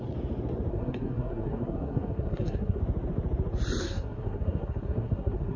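Emerson Fresco ceiling fan running on high with four blades: the blades swishing the air in a fast, even pulse over the steady motor. A brief hiss about four seconds in.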